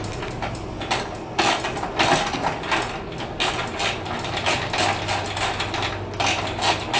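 Ratchet wrench clicking in repeated short runs as it turns the adjuster bolt of a motorcycle chain adjuster, moving the rear axle block to set the wheel's position.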